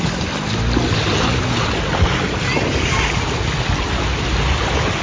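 Choppy sea surf washing and splashing in the shallows, with wind rumbling on the microphone. Two brief thumps come about three seconds apart.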